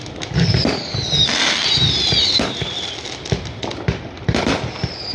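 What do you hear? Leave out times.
A fireworks display: a rapid, irregular run of sharp bangs and cracks, some with a low rumble after them, mixed with repeated short whistles that fall in pitch.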